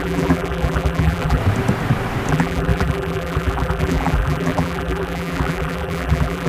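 Typing on a computer keyboard: an uneven run of keystroke clicks, about three keys a second, over a faint steady hum.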